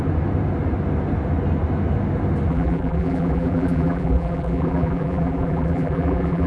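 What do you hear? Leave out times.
Cabin noise of an Airbus A320neo-family airliner in cruise: steady engine and airflow noise with a faint steady hum in it.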